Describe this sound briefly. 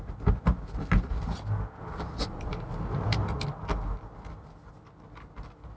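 Hands handling and pressing together the plastic housing of an aftermarket MacBook MagSafe charger brick during reassembly: a scatter of sharp plastic clicks and knocks.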